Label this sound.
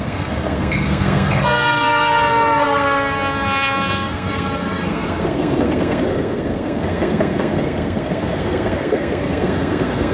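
freight train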